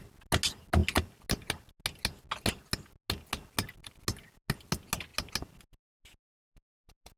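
Carving knife slicing chips off a wooden block in quick short cuts: a run of sharp, crisp snicks, about three or four a second, that stops about five and a half seconds in.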